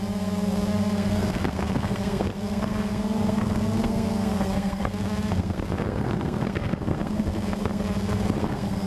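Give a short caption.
Blade drone's motors and propellers whining steadily in flight, heard close up.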